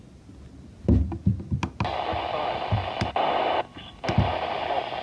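A Midland WR120 weather radio: a few sharp clicks from its buttons, then about two seconds in, a steady hiss of static from its speaker on the 162.500 MHz NOAA channel. The static cuts out briefly near the middle.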